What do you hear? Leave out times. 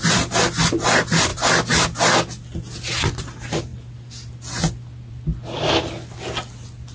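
Fingers in nitrile gloves rubbing a sheet of blotter paper back and forth over a notebook page, pressing it onto wet fountain-pen ink.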